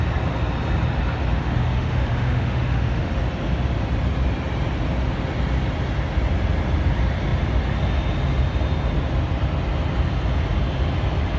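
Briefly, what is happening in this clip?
Diesel-electric freight locomotives (Union Pacific EMD SD70M) rolling past close by with a double-stack intermodal train: a steady heavy engine and wheel rumble.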